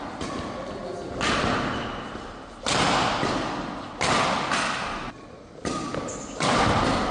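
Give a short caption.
Badminton rackets striking a shuttlecock back and forth in a doubles rally.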